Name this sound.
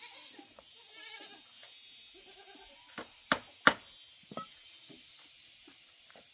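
hammer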